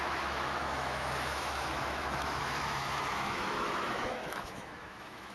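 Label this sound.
car engine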